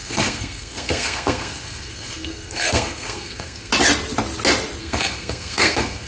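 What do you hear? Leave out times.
A metal spoon stirring chickpeas in masala in a metal kadai, with irregular scrapes and clinks against the pan over a faint sizzle.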